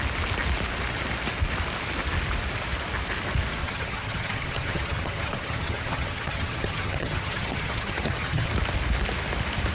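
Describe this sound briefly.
Rain falling on a pond's surface: a steady hiss with many sharp drop ticks, under a low rumble that rises and falls.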